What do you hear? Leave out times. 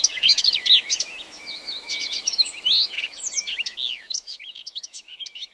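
Several songbirds chirping and singing in quick, overlapping calls over a steady background hum of outdoor ambience.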